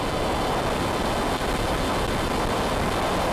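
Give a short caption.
Electric motor and propeller of an RC flying wing as heard from its onboard camera: a steady, loud whine.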